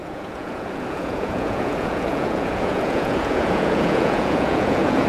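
Ocean surf washing in, a steady rush that builds gradually louder.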